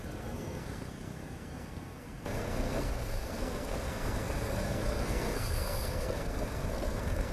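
BMW GS motorcycle on the move, its engine and road noise running steadily, stepping up sharply in loudness about two and a half seconds in as the throttle opens.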